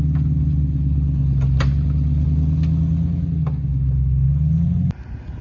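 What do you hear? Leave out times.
Off-road vehicle's engine running at low speed under changing throttle, its pitch rising and falling slowly.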